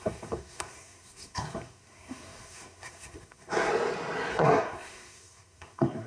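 A live-edge slab waterfall table being handled and turned over on a workbench: a few light wooden knocks, then about a second of rushing noise ending in one loud thump about four and a half seconds in as the table is set down on its legs.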